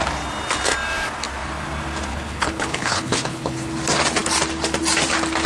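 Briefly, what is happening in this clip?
Scattered clicks, knocks and rustles of people moving about a dark room with a handheld camera, over a faint steady hum.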